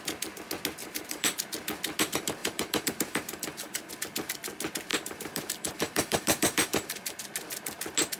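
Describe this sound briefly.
Stone pestle pounding Thai red curry paste ingredients in a granite mortar.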